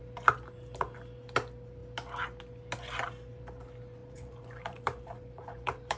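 A spoon stirring baked beans in a glass bowl: irregular clinks and taps of the spoon against the glass, several a second at times, with soft wet sounds of the thick sauce in between.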